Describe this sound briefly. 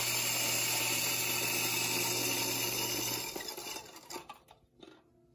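Urbanic 060 electric coffee grinder's motor running as it grinds beans, in two stretches with a short gap between them.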